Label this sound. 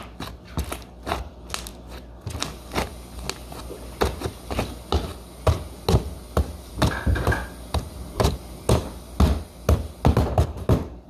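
slime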